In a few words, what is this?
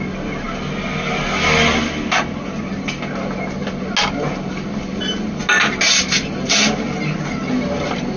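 vehicle engine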